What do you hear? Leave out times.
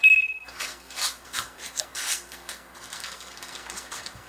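Hands unpacking a figure from a styrofoam tray: clear plastic bags crinkling and rustling.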